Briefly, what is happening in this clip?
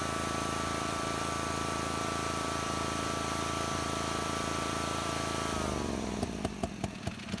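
A Kawasaki 19 hp twin-cylinder mower engine runs steadily.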